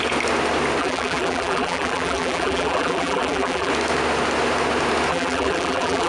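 Steady hissing background noise. A duck's bill dabbles and splashes in a bowl of water right at the start, then it pecks at food in a plastic dish with a few faint clicks.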